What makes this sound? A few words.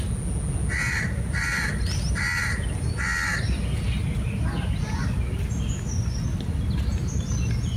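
crow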